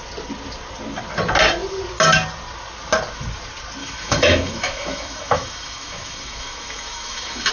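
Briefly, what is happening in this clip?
Kitchen cookware clatter: a steel pot, frying pan, bowl and spoon knock and scrape, with several sharp clanks.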